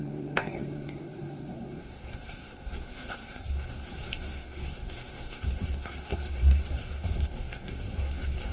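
A gloved hand squishing and mixing a thick soybean-paste seasoning in a ceramic bowl: wet, irregular squelching and crinkling with soft knocks. Before the mixing starts, a steady low tone holds for about three seconds with one sharp click, then stops.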